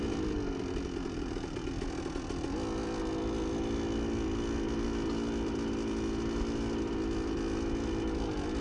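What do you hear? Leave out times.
Single-cylinder two-stroke engine of a 1987 Yamaha YZ125 dirt bike running under way on a trail. The revs rise and fall repeatedly with the throttle.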